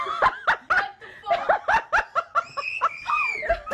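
A woman laughing in surprise, short high-pitched laughs in quick succession, with a longer high cry about three seconds in.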